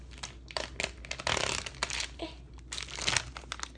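Plastic food packaging crinkling and crackling in irregular bursts as sliced turkey lunch meat is handled, busiest about one and a half seconds in.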